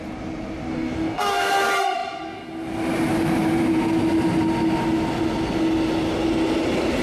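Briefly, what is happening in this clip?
Class 189 electric locomotive approaching, louder and louder.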